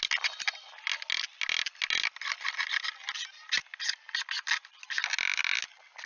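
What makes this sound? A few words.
table saw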